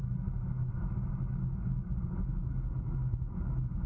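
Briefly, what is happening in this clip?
Steady rumble of wind buffeting the microphone of a camera on a road racing bicycle at about 25 mph, mixed with tyre and road noise.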